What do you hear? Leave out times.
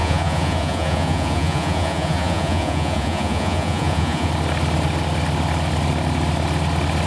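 Grumman Ag Cat biplane's radial engine and propeller running at a steady idle on the ground.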